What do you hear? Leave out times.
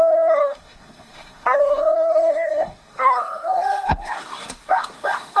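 Rabbit hounds baying as they run a rabbit.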